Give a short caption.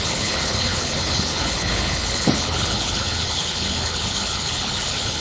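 Steady hiss of running workshop machinery.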